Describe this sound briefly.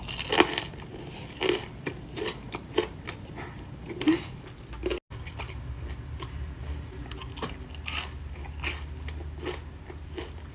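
Close-miked crunching and chewing of crispy breaded fried chicken.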